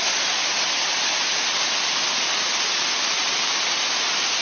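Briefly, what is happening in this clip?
Steady rushing hiss of a mountain waterfall and torrent, with no rhythm or tone.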